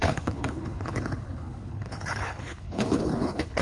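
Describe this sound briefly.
A skateboard rolling on concrete pavement, with repeated sharp pops, slaps and clatters as the board is popped, lands and knocks against the concrete during trick attempts.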